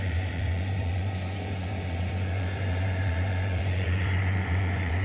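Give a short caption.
Heavy diesel engine of a crawler bulldozer running steadily with a continuous low drone.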